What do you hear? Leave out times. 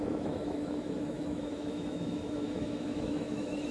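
Electric multiple unit standing at a platform.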